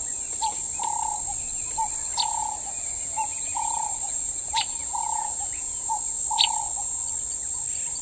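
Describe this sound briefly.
Bushveld dawn chorus.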